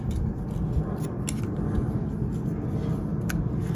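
Small cardboard packaging being handled and pried at by hand, with a few light clicks and scrapes as a part is worked loose, over a steady low background rumble.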